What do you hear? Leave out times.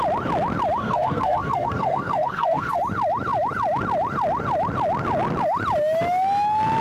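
Fire engine siren on a MAN GBA water tender running on an emergency call, switching modes. It opens with a two-tone hi-lo, changes to a fast warble.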